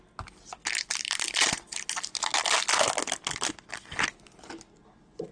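Foil wrapper of an Upper Deck Trilogy hockey card pack being torn open and crinkled by hand: a few light clicks, then a dense crackle lasting about three seconds.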